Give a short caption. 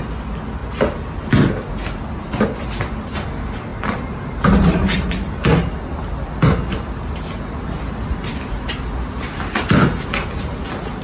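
A basketball bouncing on concrete paving slabs and hitting the rim and backboard of a portable hoop.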